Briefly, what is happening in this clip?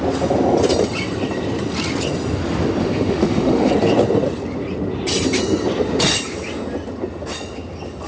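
Amtrak passenger train rolling past at close range.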